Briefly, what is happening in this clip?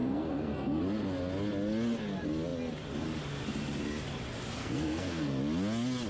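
Two-stroke enduro motorcycle engine revving up and down again and again as the throttle is worked on and off, heard from onboard the bike.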